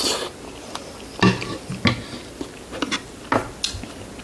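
A brief slurp from a spoon at the start, then several sharp knocks of wooden spoons against a stainless steel pan as they are set down, the loudest about one and a half seconds in.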